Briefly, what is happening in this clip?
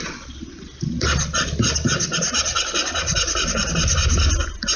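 Computer mouse sliding over its pad in long scratchy strokes, with a few sharp button clicks.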